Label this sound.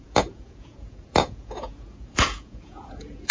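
eggshell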